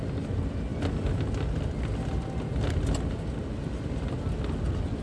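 Steady low rumble of a car driving on a wet road in the rain, heard from inside the cabin, with a few faint ticks over it.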